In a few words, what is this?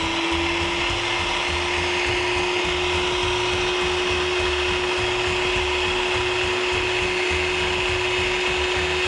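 meat grinder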